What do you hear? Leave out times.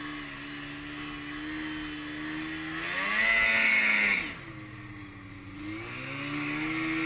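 1988 Yamaha Phazer snowmobile's two-stroke twin engine under way, its revs rising and falling with the throttle.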